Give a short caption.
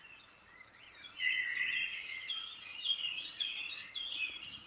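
Several songbirds singing together in a chorus: dense overlapping chirps and trills.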